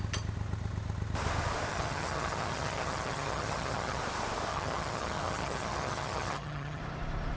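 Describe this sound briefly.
A narrowboat engine running steadily in several cut-together stretches, its low hum changing pitch abruptly at each cut.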